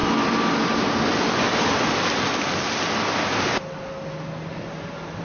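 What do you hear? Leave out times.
Outboard engines of a Boston Whaler center-console boat running at speed, mixed with a loud rushing of water and spray that slowly fades as the boat moves off.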